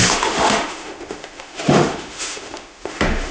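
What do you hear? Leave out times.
Cardboard packaging of a laptop box being handled: scraping and rustling as a cardboard insert and flaps are pulled at.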